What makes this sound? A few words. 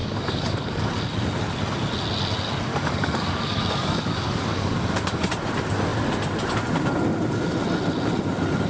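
miniature train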